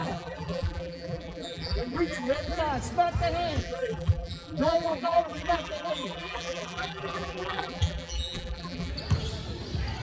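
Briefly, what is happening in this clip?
Basketball dribbled and bouncing on a hardwood gym floor during play, over near-continuous shouting and chatter from players and spectators in a large echoing hall.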